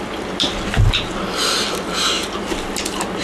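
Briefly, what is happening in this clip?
A person chewing and crunching mouthfuls of Thai spicy pounded salad (som tam) with blanched shrimp and sator beans, with irregular sharp crunches and clicks.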